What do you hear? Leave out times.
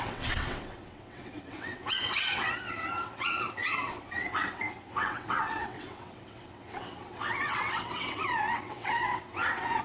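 West Highland White Terrier puppies yipping and whining in short, wavering, high-pitched calls as they play together, with scattered small clicks and knocks.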